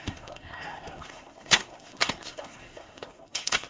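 Soup being ladled from a ceramic tureen: a metal ladle clinks sharply against the bowl several times, loudest about two seconds in, with a quick run of clinks near the end, over faint dribbling and sloshing of soup.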